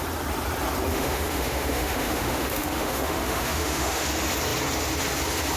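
Steady outdoor wind rushing, with low buffeting on the phone's microphone.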